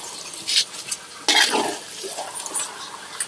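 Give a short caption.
A handful of short, separate clinks, scrapes and rustles of serving utensils and food being handled, with quiet gaps between them.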